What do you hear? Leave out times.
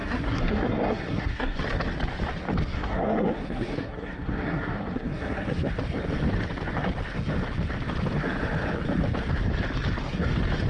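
Mountain bike descending a dry dirt trail at speed: wind rushing over the microphone over the rumble of tyres on dirt, with sharp knocks and rattles of the bike over bumps.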